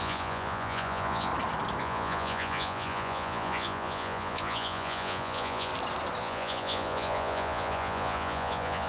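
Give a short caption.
Rain dripping and pattering, with many small drops ticking throughout.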